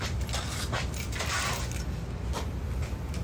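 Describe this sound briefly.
Quick footsteps and scuffs on a paved patio, with a few light clicks and one longer scrape, over a steady low outdoor hum.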